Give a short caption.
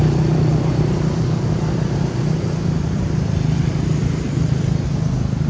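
A low, steady engine hum over outdoor background noise, slowly fading.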